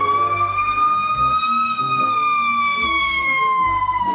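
Fire engine siren wailing: one long wail that rises slowly for about two seconds, then slowly falls.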